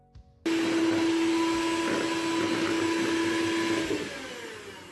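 Electric hand mixer switched on about half a second in, its beaters whirring steadily through cake batter in a plastic bowl. Near the end it is switched off and its motor winds down with falling pitch.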